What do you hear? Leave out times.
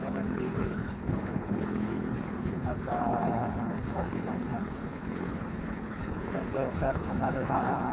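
Motorcycle engine running steadily as the bike rides through traffic, heard from the rider's own camera. A voice speaks in short snatches now and then over the engine.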